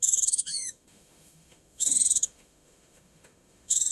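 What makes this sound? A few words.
white-eye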